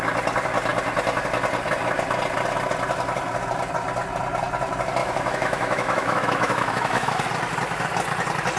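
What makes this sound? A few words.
outboard motor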